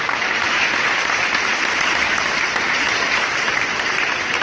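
Audience applause: many hands clapping densely and evenly.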